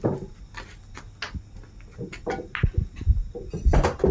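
Pool balls and cue clicking on the table: a few sharp knocks, the loudest a little under three seconds in.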